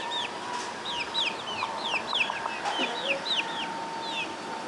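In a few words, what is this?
chicken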